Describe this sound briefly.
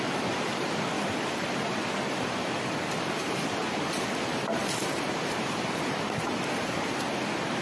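Machete blade chopping and scraping peeled wooden poles over the steady rush of a stream. Scattered knocks and scraping come first.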